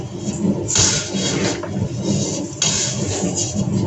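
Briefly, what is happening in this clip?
Hands pressing and rubbing cake dough in a stainless steel stand-mixer bowl with the mixer stopped, checking its consistency, with a few light knocks against the bowl.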